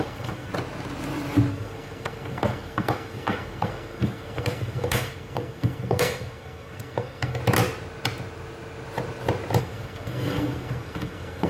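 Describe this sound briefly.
Irregular clicks and knocks of a screwdriver and hands working on the plastic casing of an iPhone-dock clock radio as its screws are taken out, over a faint steady hum.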